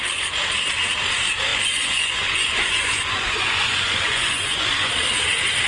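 Electric angle grinder with an abrasive disc grinding the welded joints of a steel square-tube frame: a loud, steady, high-pitched grinding noise that runs without a break.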